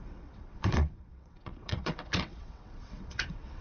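A fibreglass hatch lid on a boat shut with one loud thump about a second in, followed by a few lighter knocks and taps.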